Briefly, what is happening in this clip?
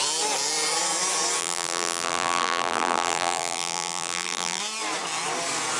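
Several electric 2WD remote-control buggies racing, their motors whining up and down in pitch as they speed up and slow down, over a steady hiss.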